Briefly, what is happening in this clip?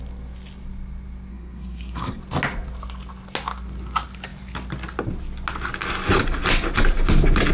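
A knife prying open and scraping inside an akoya pearl oyster's shell on a wooden cutting board.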